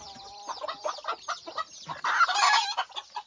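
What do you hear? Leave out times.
A bantam hen clucking to her chicks while the chicks peep constantly.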